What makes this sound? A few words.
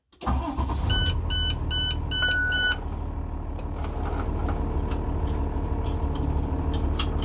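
bus engine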